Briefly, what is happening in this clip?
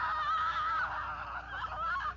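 People screaming in fright: a long, high, wavering scream.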